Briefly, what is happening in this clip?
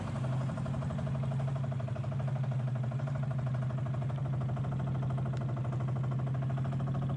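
Small motorboat's engine running steadily while the boat is under way, a loud, even low drone.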